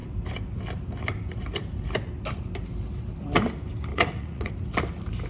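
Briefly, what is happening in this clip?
Irregular clicks and rattles of a table lamp's locking ring and shade being worked loose by hand.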